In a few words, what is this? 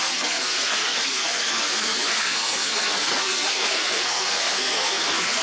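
hiss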